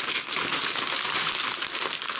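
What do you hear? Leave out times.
Brown kraft paper and white wrapping paper crinkling and rustling as hands pull it off a parcel, a dense run of sharp crackles.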